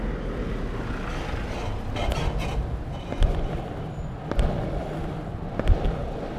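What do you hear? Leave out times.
Longboard wheels rolling over pavement: a steady rough rumble broken by short clacks as the wheels cross paving joints and bumps.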